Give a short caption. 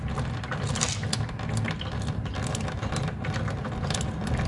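Engine coolant running out of a Yamaha YXZ1000's opened coolant drain in a thin stream, falling into a plastic drain pan with a steady pattering splash.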